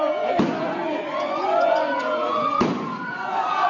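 Two sharp bangs about two seconds apart, over a crowd shouting in the street.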